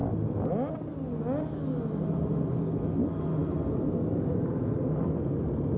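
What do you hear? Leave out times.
Several motorcycle engines revving up and down over and over, their pitch rising and falling in overlapping sweeps over a steady low rumble. The nearest is the rider's own dirt bike, with others riding alongside.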